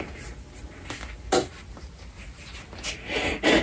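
Mostly quiet handling of a foam flip-flop sole and its strap as the strap plug is forced into the sole's hole, with a faint click about one and a half seconds in and a short, louder rustle near the end.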